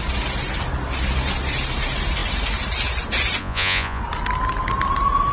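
Aerosol spray-paint can hissing in several bursts, one of them about two seconds long. Near the end, a few quick clicks and a steady tone that rises slowly in pitch come in.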